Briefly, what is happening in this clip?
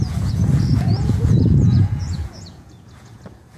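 Low rumbling handling noise and footsteps from a phone carried at a brisk walk across a lawn, with small birds chirping high above it.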